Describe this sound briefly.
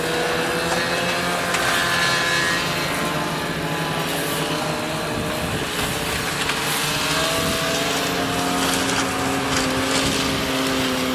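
Many snowmobile engines running together at low speed as a column of sleds passes, several steady engine notes overlapping.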